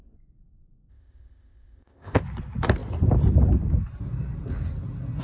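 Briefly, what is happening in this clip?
Wind buffeting a phone microphone on a rooftop, with thuds of feet running and landing on concrete.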